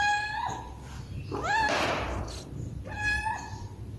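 Domestic cat meowing three times, about a second and a half apart; the middle meow rises in pitch and is the loudest, ending with a short thump.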